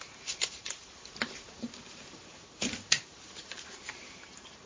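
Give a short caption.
Sharp clicks and light plastic-and-metal clatter at irregular intervals.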